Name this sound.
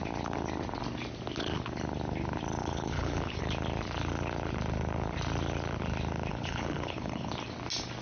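kitten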